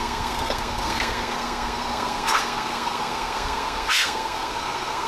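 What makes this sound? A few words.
fan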